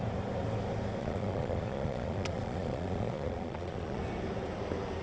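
Steady low rumble and hum of a cruise ship's machinery under way, with one brief click about halfway through.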